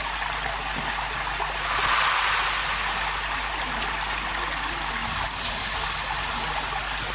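Running water, a steady rushing that shifts in strength a few times and grows brighter about five seconds in, over a steady low hum.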